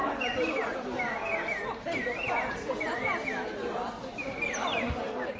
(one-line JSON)
{"title": "Szreniawa, National Museum of Farming - wooden toy booth", "date": "2013-04-27 15:53:00", "description": "a vendor presenting his wooden, hand-made toys. whistles, clappers and knockers.", "latitude": "52.32", "longitude": "16.80", "altitude": "92", "timezone": "Europe/Warsaw"}